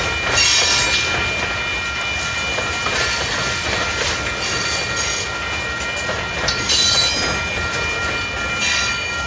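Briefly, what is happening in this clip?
Freight train of covered hopper cars rolling past, with a steady rumble of wheels on the rails. High-pitched wheel squeal flares up briefly several times.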